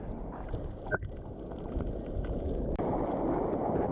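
Water rushing and sloshing over a GoPro at water level as a bodyboarder paddles and kicks with fins, a dense muffled wash. About three seconds in the sound drops out for an instant, then comes back as livelier splashing at the surface.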